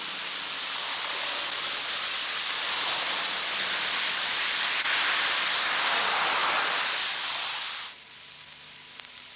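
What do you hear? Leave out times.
Road vehicles driving past with a loud rushing noise of tyres and wind that swells and eases, with a faint engine hum beneath.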